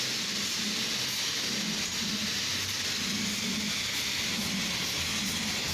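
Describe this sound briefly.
Gravity-feed paint spray gun hissing as compressed air atomises paint: two short bursts.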